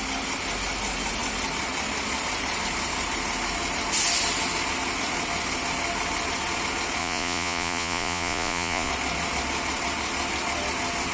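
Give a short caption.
Rear-engined Hino diesel coach idling steadily, heard from behind the bus.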